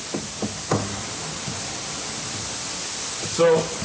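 Three short knocks or taps in the first second over a steady hiss of room noise, then a voice near the end.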